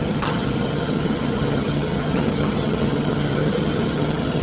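Steady drone of a restaurant kitchen's exhaust hood fan over the wok stoves, with a steady hum through it and a single sharp knock about half a second in.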